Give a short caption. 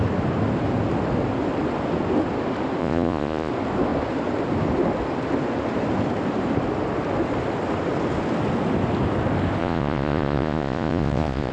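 Steady rush of moving river water with wind buffeting the microphone.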